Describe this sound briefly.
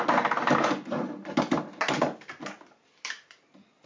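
Clear plastic packaging crinkling and rustling in bursts as breast-pump parts are unpacked, with light clicks and knocks of the plastic power adapter, tubing and bottle parts being handled and set down.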